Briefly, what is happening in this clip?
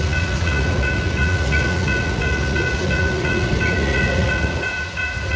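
Double-stack intermodal container cars rolling past, wheels rumbling steadily on the rails.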